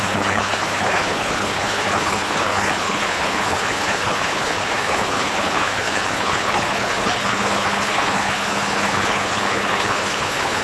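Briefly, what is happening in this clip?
Industrial ultrasonic cleaner running, its water-filled stainless tank giving a steady, loud noisy hiss over a low hum.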